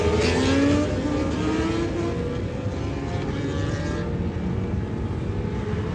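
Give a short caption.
BMW superbikes with Akrapovic exhausts revving and passing by amid highway traffic, engine notes rising and falling in pitch.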